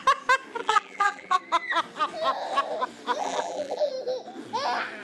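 Baby laughing hard while being tickled: a fast run of high-pitched laughs, about five a second, for the first two seconds, then longer stretches of laughter.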